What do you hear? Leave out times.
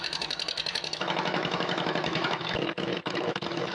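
Gouge cutting a spinning applewood blank on a Laguna wood lathe.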